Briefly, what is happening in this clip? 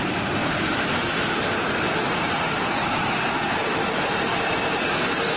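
Boeing 737-800's two CFM56-7B turbofan engines at takeoff thrust: a loud jet roar as the airliner rolls down the runway and lifts off.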